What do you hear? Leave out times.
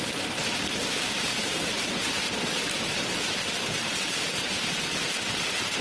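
Heavy rain pounding on a car's windshield and roof, heard from inside the cabin while driving: a steady, dense hiss that does not let up.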